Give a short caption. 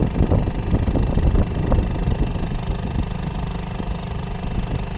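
Small boat's outboard motor running steadily at low speed.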